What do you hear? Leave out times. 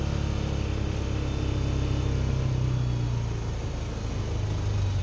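Honda Big Red 700 UTV's single-cylinder engine running under way.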